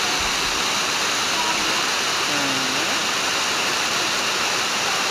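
Waterfall: many thin streams of water falling down a rock face and splashing into the pool below, a steady rush of water.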